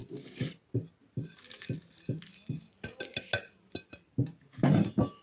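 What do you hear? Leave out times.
Irregular snaps, knocks and rustles of a head of cauliflower being trimmed by hand, its leaves and stalks broken off and the pieces set down in plastic bowls and on a plate.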